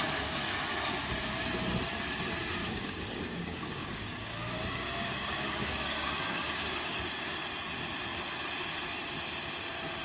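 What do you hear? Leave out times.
Kubota M6040SU tractor's diesel engine running steadily under load as its rotary tiller churns through wet mud.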